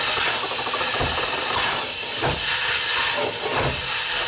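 Stir fry of spinach, kale and cabbage sizzling in hot oil in a stainless steel pot, a steady hiss, while a utensil stirs and tosses the greens with a dull knock about every second and a quarter.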